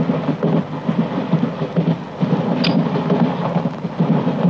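Train running, a low rumble with repeated knocking clatter of the wheels, heard from inside the compartment. A brief higher squeak or click about three seconds in.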